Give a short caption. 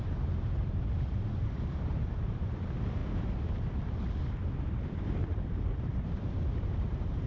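Steady wind noise buffeting an action camera's microphone on a moving motorcycle, with the motorcycle's running and road noise underneath.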